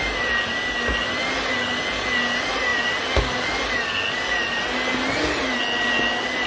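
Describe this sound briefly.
Electric hand mixer with dough hooks kneading bread dough: a steady motor whine whose pitch wavers and rises briefly a few times, with a few short knocks.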